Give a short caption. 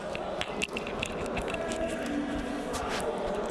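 Indistinct voices talking, echoing in a large indoor sports hall.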